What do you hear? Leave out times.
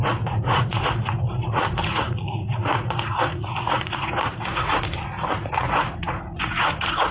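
Block ice coated in matcha powder being chewed.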